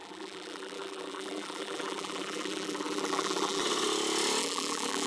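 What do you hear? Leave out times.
Two-stroke IWL motor scooter engines running; one scooter rides close past.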